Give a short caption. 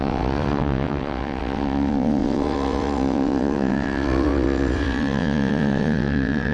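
Utility ATV engine running hard under throttle, its revs rising and falling again and again, with a few brief lulls where the throttle is let off. Other quads' engines are running close by.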